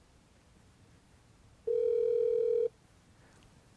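Ringback tone of an outgoing call on an OpenStage 40 SIP desk phone, played through its hands-free loudspeaker: one steady tone about a second long near the middle, meaning the called line is ringing.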